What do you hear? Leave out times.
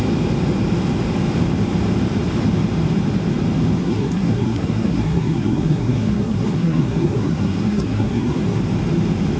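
Steady low rumble of a Boeing 737-800's CFM56-7B engines and airflow heard inside the rear cabin on final approach.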